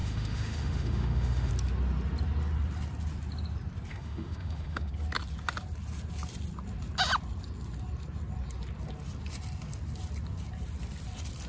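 Puppies eating dry kibble off leaf-strewn ground: scattered small crunches and rustles over a low steady rumble that fades after about three seconds. One brief, sharper sound stands out a little past seven seconds.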